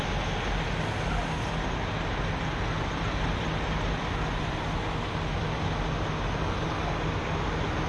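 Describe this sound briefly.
Steady rumble of idling semi trucks, with a low engine hum that holds under a constant rushing noise.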